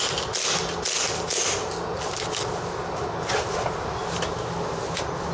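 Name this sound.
airsoft pistol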